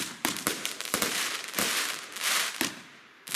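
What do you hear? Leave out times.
A fireworks cakebox firing: a rapid volley of shots and bursting stars with dense crackling.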